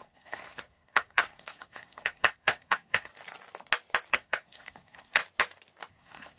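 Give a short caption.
Lumps of natural chalk being broken apart and handled: many sharp, irregular cracks and clinks as pieces snap and knock against one another.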